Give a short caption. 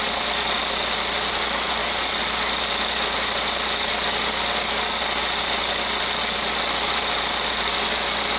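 16mm film projector running, giving a steady, even mechanical noise that does not change.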